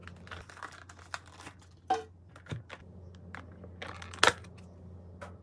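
Clear plastic takeout container crinkling and clicking as it is handled and tilted in the hands: a run of irregular crackles and clicks, the loudest about four seconds in.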